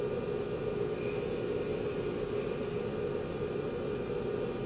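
Wilton belt grinder running with a steady hum. From about one to three seconds in there is a higher hiss of a steel die being ground against the abrasive belt to take off the burrs.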